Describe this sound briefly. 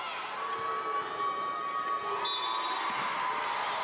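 Indoor volleyball rally in a large echoing hall: the ball is struck with sharp smacks, players' shoes squeak on the court, and players and spectators call out.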